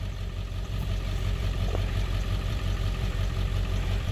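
A vehicle engine idling steadily, with a brief click about two seconds in.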